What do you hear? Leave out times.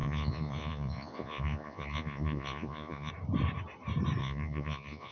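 Birds chirping and singing in short high notes over an uneven low rumble of wind on the microphone.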